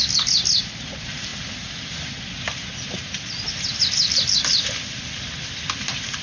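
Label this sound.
bird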